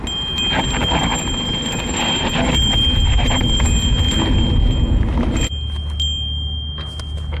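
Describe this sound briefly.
Mountain bike riding down a dirt trail: a rough rumble of tyres on dirt, with rattling clicks and wind on the microphone.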